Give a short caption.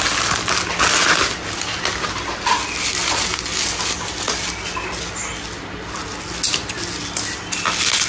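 Plastic bubble wrap and a padded mailer crinkling and rustling in the hands as a Zippo lighter is unwrapped, in irregular bursts with a couple of sharp clicks.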